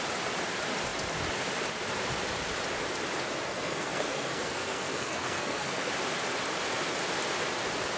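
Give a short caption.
Heavy rain pouring in a strong windstorm, a loud, steady hiss with irregular low gusts of wind underneath.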